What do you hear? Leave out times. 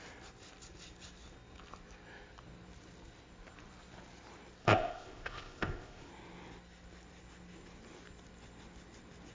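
Knife trimming fat off a raw beef brisket on a plastic cutting board: faint slicing and rubbing of the meat.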